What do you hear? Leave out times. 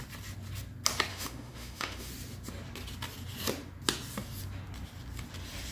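A sheet of origami paper being folded and creased by hand.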